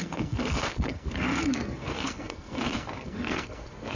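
Crunchy bites and chewing of crispy fried chicken (Jollibee Chickenjoy), a crackly crunch about every half second.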